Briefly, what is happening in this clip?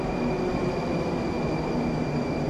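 A Moscow metro Rusich train running into the station and braking to a stop. Its rumble builds.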